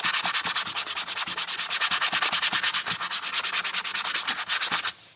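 Sandpaper rubbed by hand in rapid back-and-forth strokes over a hardwood block, smoothing down splintered edges. It stops abruptly about four and a half seconds in.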